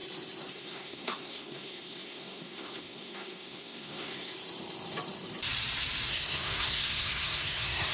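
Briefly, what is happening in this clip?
Sliced turkey sausage sizzling in olive oil in a frying pan, a steady hiss.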